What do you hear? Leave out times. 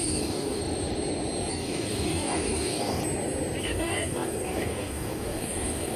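SW190 model jet turbine of a 2.6 m RC L-39 running at taxi power: a steady jet rush with a whine that slowly climbs in pitch and a thin high whistle that wavers up and down.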